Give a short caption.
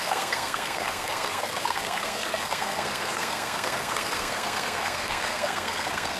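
Steady rush and splash of running water from a small waterfall. Behind it are a faint, evenly repeating insect chirping and a couple of brief high bird chirps.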